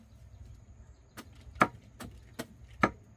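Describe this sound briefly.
Chopping with a blade.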